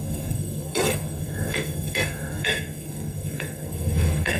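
Spatula scraping across a flat tava, stirring roasting coriander seeds and dals so they rattle over the metal. About six sharp scrapes come unevenly over a low, steady hum.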